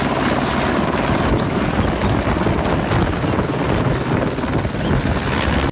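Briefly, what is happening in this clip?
Light turbine helicopter running on the ground with its main rotor turning: a steady high turbine whine over the rhythmic chop of the rotor blades and dense rushing noise.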